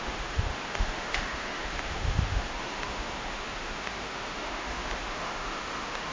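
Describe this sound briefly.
Steady, faint outdoor background hiss.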